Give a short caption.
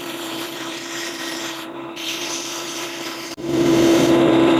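Abrasive blast cabinet in use: the blast gun hisses steadily over a low hum.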